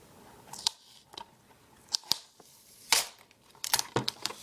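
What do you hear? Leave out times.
Plastic shrink wrap being torn and crinkled off a DVD case, amid scattered clicks and taps of the plastic case being handled and opened.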